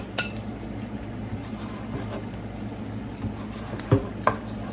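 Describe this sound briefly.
Kitchen utensils and dishes clinking and knocking on a stovetop and pans: about ten separate sharp knocks spread out.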